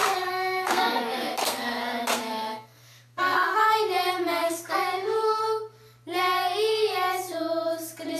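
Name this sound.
children singing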